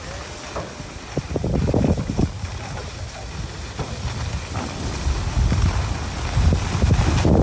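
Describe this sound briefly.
Wind buffeting a phone microphone while sliding down a snow-covered ski slope, with a steady hiss of sliding over packed snow.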